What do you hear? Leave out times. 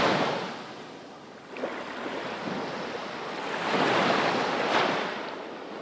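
Gentle sea waves breaking on a sandy beach and washing up the shore.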